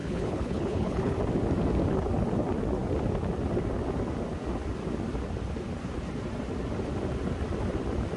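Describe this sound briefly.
A Sea Ray 21 motorboat under way at speed: a steady rush of wind and water with the boat's engine running underneath, swelling a little louder now and then.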